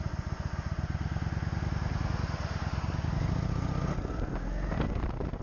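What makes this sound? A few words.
motorcycle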